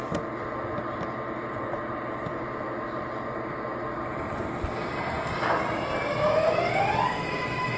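MTH R-142A model subway train starting off over a steady hum. About five and a half seconds in, a subway-style electric motor whine begins to rise in pitch as it accelerates away.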